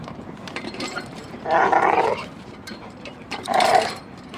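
A dog vocalizing twice, each call lasting about half a second, about two seconds apart, with faint clicks between them, while it plays at chewing a wheel.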